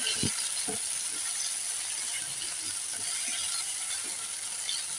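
Tomatoes, garlic, ginger and green chillies sizzling steadily in hot mustard oil in a nonstick frying pan, with a few light knocks of a silicone spatula stirring them, about half a second in.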